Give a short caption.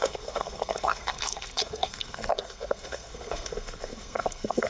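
Golden retriever eating wet food from a stainless steel bowl: steady chewing, smacking and licking, with many small clicks of tongue and teeth against the metal.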